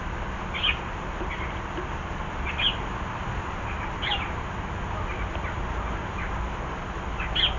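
Small garden birds giving a few short high chirps, spaced a second or more apart, over a steady low background rumble.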